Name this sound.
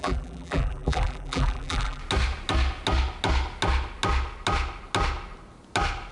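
mallet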